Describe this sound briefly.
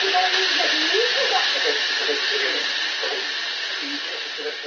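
Chicken breasts sizzling between the hot plates of an Endever electric contact grill: a loud hiss of sizzle and steam that starts suddenly as the lid is shut and slowly fades away.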